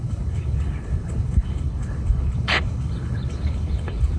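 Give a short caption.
Wind rumbling on the microphone outdoors.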